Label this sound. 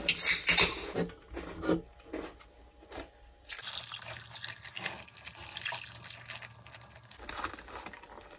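water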